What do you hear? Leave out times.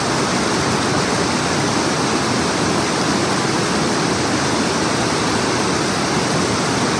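Creek water rushing over rocks: a steady, even rush.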